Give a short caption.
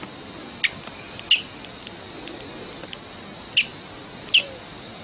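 A hatching chick peeping from inside its cracked egg: about nine short, high-pitched peeps at irregular intervals.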